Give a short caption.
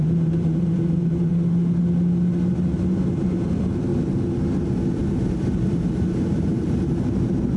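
Boeing 737-800's CFM56-7B jet engines heard from inside the cabin.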